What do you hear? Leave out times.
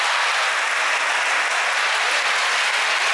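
Large sumo arena crowd applauding and cheering steadily.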